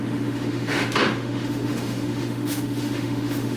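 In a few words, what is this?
water tap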